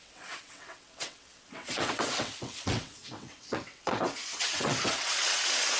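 Light knocks and thuds from footsteps and things being handled. Near the end a rustle close to the microphone rises and builds as someone brings a cone of yarn in and brushes past.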